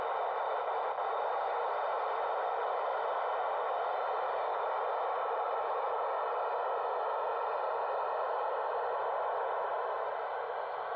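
Steady, loud radio static hiss from an Icom ID-4100A mobile radio's speaker, its receiver open on the TEVEL-3 satellite downlink with no voice coming through. The hiss cuts off suddenly at the very end.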